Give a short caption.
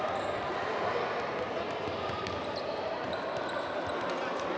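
An indoor football being kicked and bouncing on the wooden floor of a sports hall, with short sharp knocks scattered through, under voices calling out across the reverberant hall.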